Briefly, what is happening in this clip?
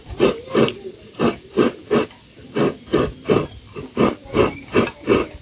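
Coconut flesh being grated by hand over an aluminium pot.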